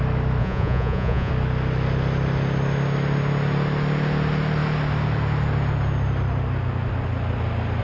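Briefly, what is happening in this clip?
Vehicle engine running at a steady cruise with road and wind noise.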